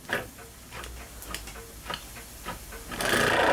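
Mamod ME3 marine steam engine being flicked over by hand, a few light clicks, then catching on steam about three seconds in and running fast with a loud, rapid chuffing rattle.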